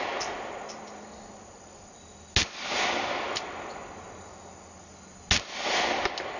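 Glock 43 9mm subcompact pistol firing two single shots about three seconds apart, each a sharp crack followed by a rolling echo.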